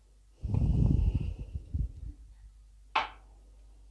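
Kitchen handling noise: a muffled rumble lasting over a second, then a single sharp knock about three seconds in, as a small glass jar is set down on the counter.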